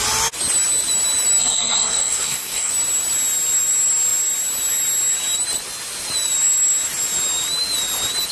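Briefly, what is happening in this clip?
Router with a flush-trim bit trimming plastic laminate flush to a countertop edge: a steady high-pitched whine whose pitch dips briefly several times as the bit loads in the cut.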